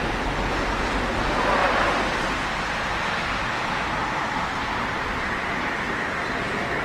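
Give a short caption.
Eurofighter Typhoon's twin turbofan engines on approach to land, a steady jet roar that grows louder as the aircraft nears.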